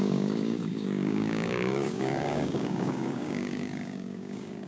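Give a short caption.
Dirt bike engines running and revving.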